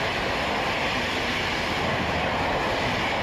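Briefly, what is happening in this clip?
Locomotive horn of a Rajdhani Express sounding one long, steady note as the train approaches at high speed, growing louder.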